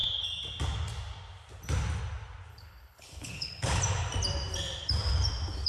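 A referee's whistle blows at the start and fades within the first second. Then come the sharp thuds of a volleyball being served and hit during a rally, with players' sneakers squeaking on the hardwood gym floor, the squeaks thickest in the second half.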